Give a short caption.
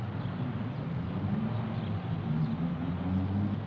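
Steady low rumble of distant motor traffic, with engine tones that slowly rise and fall in pitch.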